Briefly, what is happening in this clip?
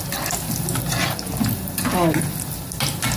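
Bolinhos de chuva (small balls of sweet dough) sizzling as they deep-fry in hot oil in an aluminium pot. A spoon clicks and scrapes against the pot at irregular moments as the balls are stirred and turned.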